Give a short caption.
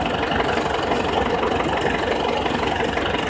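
Tractor engine running steadily while it pulls a box blade through clay soil.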